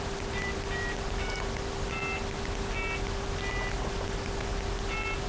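Telephone keypad beeping as a number is dialed: short, flat beeps at irregular intervals, about one or two a second, over a steady low hum.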